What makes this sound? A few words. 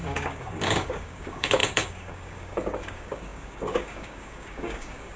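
knocks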